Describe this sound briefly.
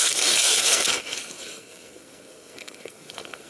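Crunching and rustling of deep snow close to the camera as someone wades through it.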